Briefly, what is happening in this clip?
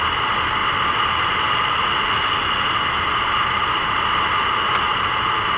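Steady wind and road rush from a motorcycle at cruising speed, heard through the bike-mounted camera.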